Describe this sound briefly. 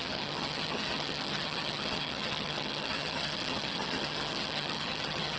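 Covered hopper cars of a freight train rolling past close by: a steady loud roar of steel wheels on the rails, with clicks of wheels passing over rail joints.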